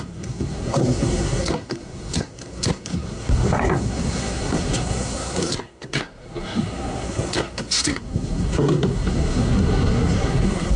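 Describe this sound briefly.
Pneumatic framing nailer firing nails through wood plates into studs, sharp shots coming in quick runs, with the knock of lumber being handled, over a steady low rumble.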